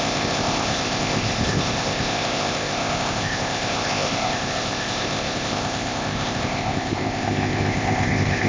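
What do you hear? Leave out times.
Homemade bandsaw mill running steadily, its engine droning and the band blade slicing teak planks fed through it.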